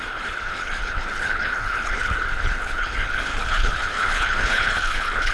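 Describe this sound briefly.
Rushing whitewater of river rapids, a steady hiss muffled by the GoPro's waterproof housing, with uneven low rumbling underneath.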